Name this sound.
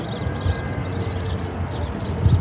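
birds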